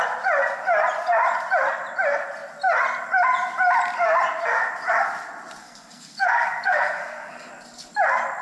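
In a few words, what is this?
dog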